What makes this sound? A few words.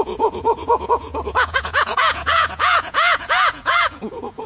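macaque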